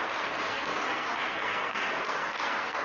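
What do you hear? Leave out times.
Audience applause.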